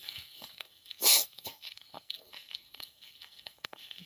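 Hands scraping and breaking up dry, cracked clay soil while digging out a hole, a string of small crunches and scrapes. There is one short, louder rasp about a second in and a sharp click near the end.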